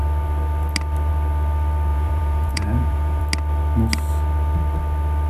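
Computer mouse button clicks, about five sharp single clicks at uneven intervals, over a steady electrical hum.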